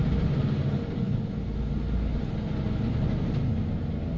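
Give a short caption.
Heavy truck's engine running steadily under way, with road noise, heard from inside the cab.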